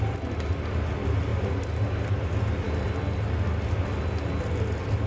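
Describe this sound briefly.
Egg base of a crustless pizza sizzling and crackling steadily in a frying pan, over a steady low hum.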